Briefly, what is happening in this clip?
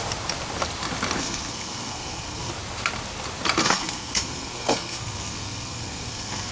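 Scattered metallic clicks and clacks as a rear wheel is unlatched and pulled off the stroller's snap-off axle.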